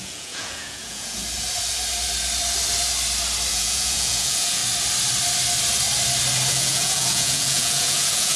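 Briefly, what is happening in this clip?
Steam hissing from GWR King class 4-6-0 No. 6023 King Edward II as it stands at the platform.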